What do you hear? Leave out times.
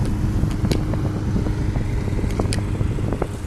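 Wind rumbling on the microphone of a handlebar-mounted camera as a bicycle rolls along asphalt, with scattered sharp clicks and rattles from the bike.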